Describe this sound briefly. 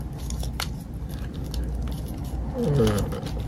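Hands fitting plastic accessories onto a plastic action figure: faint rubbing and small clicks of plastic on plastic.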